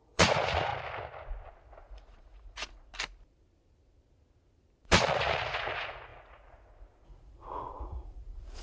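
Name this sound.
rifle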